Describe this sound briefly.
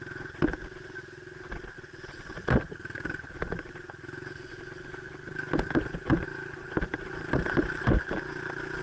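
Dirt bike engine running at a fairly steady speed on a trail ride, with frequent sharp knocks and clatters over it.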